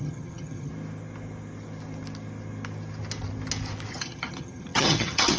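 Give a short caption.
Green-winged macaw's beak clicking and crunching at food.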